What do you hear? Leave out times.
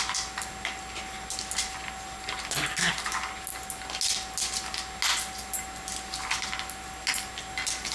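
Kong Wobbler treat toy being knocked and tipped about by a dog, its hard plastic shell wobbling with treats rattling inside.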